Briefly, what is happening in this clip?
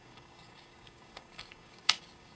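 Small wooden blocks of a snake cube puzzle clicking and knocking together as they are twisted and folded into place by hand.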